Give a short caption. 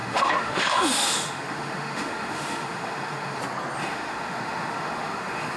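Loaded barbell being cleaned to the shoulders.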